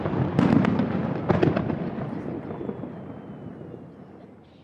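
Fireworks going off: two volleys of sharp bangs in the first two seconds, each followed by a rumbling echo that slowly fades out. A short falling whistle comes near the end.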